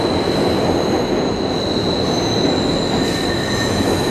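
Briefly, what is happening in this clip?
New York City subway R142 train pulling out along the station platform: a steady, loud wheel-and-rail rumble with high-pitched wheel squeal that comes and goes.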